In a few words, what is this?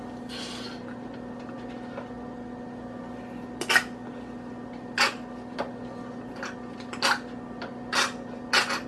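syringe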